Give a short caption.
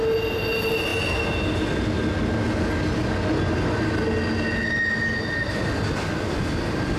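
Double-stack intermodal freight train rolling past at close range: a steady, loud rumble of wheels on rail with clickety-clack over the joints.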